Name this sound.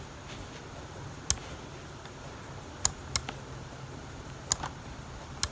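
computer mouse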